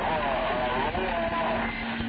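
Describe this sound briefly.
CB radio receiver on 27.025 MHz playing a long-distance skip channel: loud hiss and static with faint, garbled voices fading in and out.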